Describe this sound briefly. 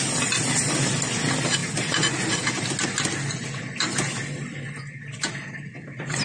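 Metallic clicks and taps of a spanner working on the open rocker gear and tappet adjusters of a Tata 1613 truck's diesel engine while it is being tightened.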